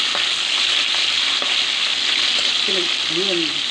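Tilapia steaks frying in hot oil in a metal pan, a steady loud sizzle, with a couple of sharp spatula taps against the pan in the first half.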